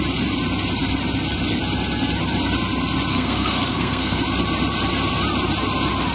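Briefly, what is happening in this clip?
Tractor engine running steadily while the tractor drives a rice reaper cutting standing paddy.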